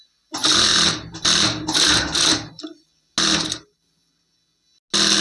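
Electric sewing machine stitching fabric in several short runs, each a second or less, stopping and starting as the seam is guided through.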